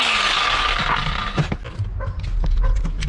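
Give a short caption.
Angle grinder switched off after grinding a plywood edge, its motor whine falling in pitch as the disc spins down. A few sharp knocks follow as wood and tools are handled on the bench.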